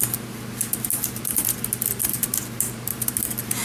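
Typing on a keyboard: a run of light, irregular keystroke clicks, several a second, over a faint low hum.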